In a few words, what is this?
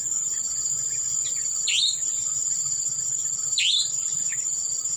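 insects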